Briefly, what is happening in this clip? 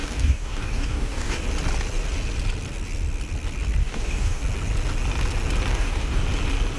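Mountain bike ridden fast down a dirt trail: continuous tyre roar and rumble over the ground, with scattered knocks and rattles from the bike over bumps and landings, and wind rushing past.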